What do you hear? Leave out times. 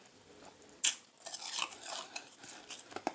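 Crushed ice being bitten and chewed, with crisp irregular crunches.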